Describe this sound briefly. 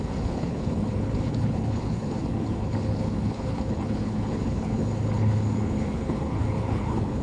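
Holmes Hobbies Revolver brushless motor and drivetrain of a scale RC rock crawler humming low under light throttle, swelling and easing in stretches as the truck crawls up over rocks.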